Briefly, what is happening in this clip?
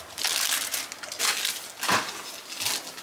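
Packaging crinkling as an item is unwrapped.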